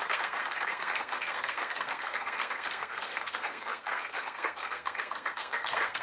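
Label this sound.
applause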